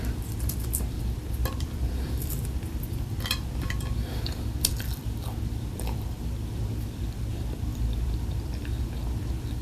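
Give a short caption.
A person eating: chewing food, with a few sharp clicks of a fork against a plate.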